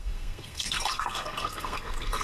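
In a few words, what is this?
pouring liquid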